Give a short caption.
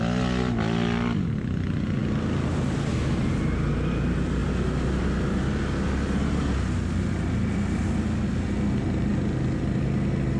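ATV engine running steadily under load.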